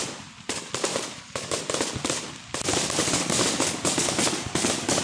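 Aerial fireworks bursting in quick succession, a string of sharp bangs that thickens about two and a half seconds in into a dense, rapid crackle.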